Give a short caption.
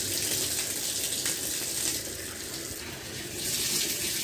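Water running from a wall tap and splashing onto hands and a metal drain grate during washing. The splash shifts and dips now and then as hands, arms and face move in and out of the stream.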